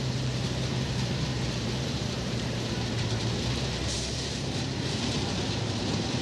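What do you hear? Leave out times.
JCB 3DX backhoe loaders' diesel engines running steadily under load, with a hiss of crushed stone that comes and goes as the front bucket pushes through the gravel pile.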